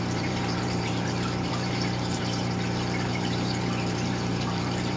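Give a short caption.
Aquarium pump running with a steady low hum over the hiss and trickle of moving, bubbling tank water.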